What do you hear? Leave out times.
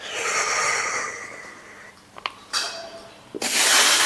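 A weightlifter straining through a heavy rep on a chest press machine.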